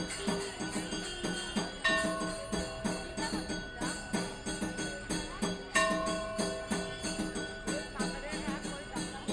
Mumbai, Dadar central, Railway temple